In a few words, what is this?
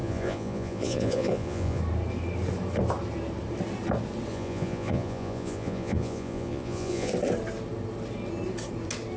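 knife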